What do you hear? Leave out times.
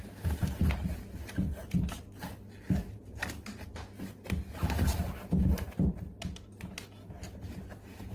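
A shoelace is pulled out through the eyelets of a Nike SF Air Force 1 high-top sneaker, making irregular rustling, scraping and light tapping.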